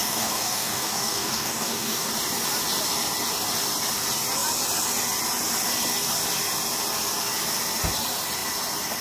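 Large sawmill band saw running steadily as its blade cuts lengthwise through a log. There is one brief low thump about eight seconds in.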